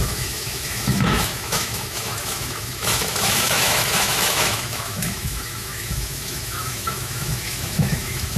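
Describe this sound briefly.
Kitchen sink and counter work.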